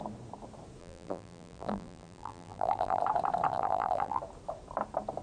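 Backgammon checkers and dice clacking on the board: single sharp clicks now and then, and a quick rattle of many clicks lasting about a second and a half midway through.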